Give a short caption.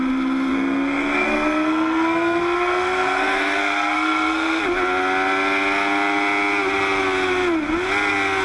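Motorcycle engine heard onboard at track speed. Its pitch rises and falls in long sweeps with the throttle, broken by about four sharp brief dips at gear changes, over a constant rush of wind noise.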